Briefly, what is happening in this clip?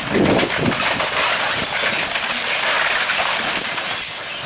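Komatsu tracked excavator tearing down a wooden building. Timber cracks and splinters and debris crashes, over the machine's engine running.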